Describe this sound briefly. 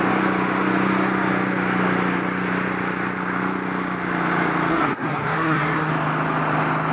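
Diesel engine of a pulling tractor running flat out under full load as it drags the weight sled, holding a steady pitch.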